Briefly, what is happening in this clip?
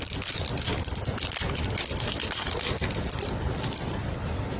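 Clear plastic wrap being peeled and torn off a tin of cream.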